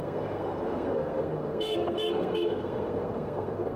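A car horn sounding three quick short toots about two seconds in, over the steady rumble of passing traffic.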